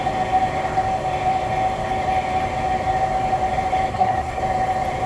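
GE Monitor Top CK-2-C16 refrigerator's hermetic compressor running steadily on a fresh charge of R152a, a constant whine over a steady hum. It is refrigerating: the evaporator is getting cold.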